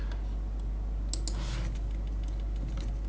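A few computer mouse and keyboard clicks, the clearest about a second in, followed by a short soft noise, over a steady low hum.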